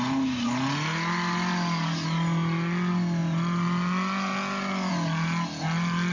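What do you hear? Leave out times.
Off-road buggy's engine running steadily.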